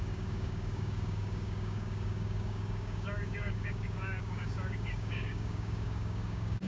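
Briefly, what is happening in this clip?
A wood-gas-fuelled pickup engine running under load at highway speed, heard from inside the cab together with road noise. The engine note holds steady.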